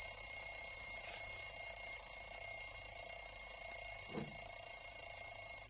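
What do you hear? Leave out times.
Alarm clock ringing steadily.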